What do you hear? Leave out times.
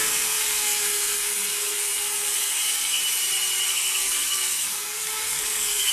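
Handheld electric drill drilling into a balcony wall. It spins up with a rising whine.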